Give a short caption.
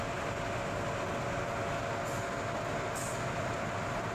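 Steady mechanical drone of heavy engines and machinery, with a constant whine running through it and no change in pace.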